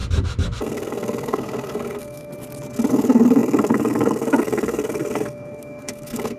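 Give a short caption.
Sandpaper (320 grit) rubbed by hand over hardened Bondo body-filler patches on a wood veneer dresser top.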